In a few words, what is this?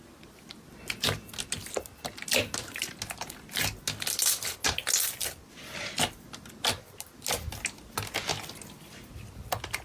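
slime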